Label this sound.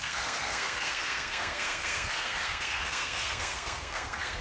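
applause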